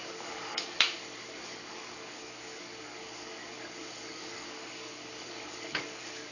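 Steady hum of aquarium pump equipment. Two sharp clicks come close together about half a second in, and a softer one comes near the end.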